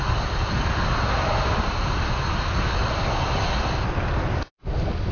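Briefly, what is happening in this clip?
Wind buffeting the microphone of a camera on a moving road bike: a loud, steady low rumble.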